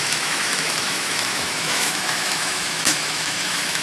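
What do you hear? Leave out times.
N scale model coal train running on its track: a steady hiss of small wheels and cars rolling over the rails that starts suddenly and grows slowly louder as the train comes back around.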